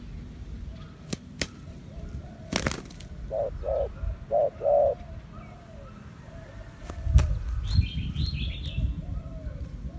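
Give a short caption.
Spotted doves on the ground.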